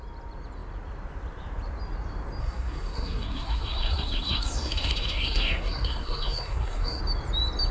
Fisksätra Holme - Le train train des oiseaux
Les oiseaux de Fiskisland ne sont pas perturbé par le train.